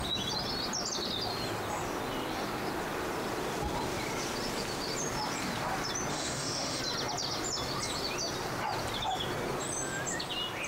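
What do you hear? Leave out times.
Small birds chirping in quick, scattered short calls over a faint steady outdoor background hiss.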